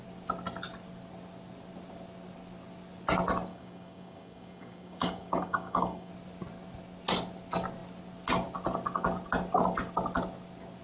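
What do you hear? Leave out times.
Computer keyboard typing, faint.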